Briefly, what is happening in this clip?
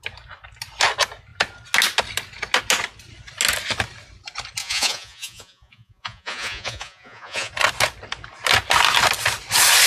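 Bottom cover of a Lenovo IdeaPad 3 laptop being pried off: a long series of sharp clicks and snaps as its clips let go, with stretches of scraping as the pry tool is run along the seam.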